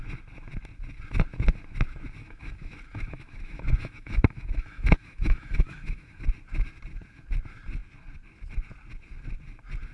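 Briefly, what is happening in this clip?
Wind rumble and buffeting on a runner's body-mounted action camera.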